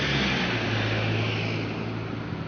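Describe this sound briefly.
A motor vehicle passing by.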